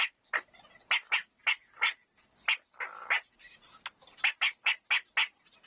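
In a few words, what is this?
dog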